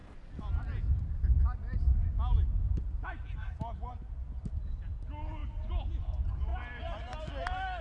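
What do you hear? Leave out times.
Footballs being kicked in a passing drill.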